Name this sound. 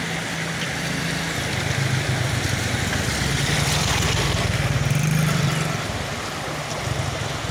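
traffic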